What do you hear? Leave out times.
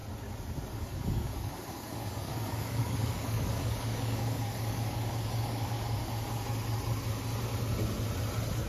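1964 Chevrolet pickup's engine idling steadily with an even low hum.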